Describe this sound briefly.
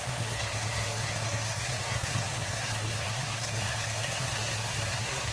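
Supercharged V8 with a polished belt-driven Roots-type blower running at a steady idle, with a deep low rumble.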